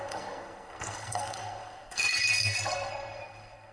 Place de lIndustrie, Amplepuis, France - Amplepuis Feyssel1
Jeux acoustiques dans une usine désaffectée